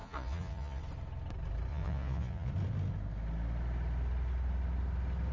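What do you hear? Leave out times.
John Deere Gator XUV 855D utility vehicle's three-cylinder diesel engine pulling away and running at speed, heard from the open cargo bed.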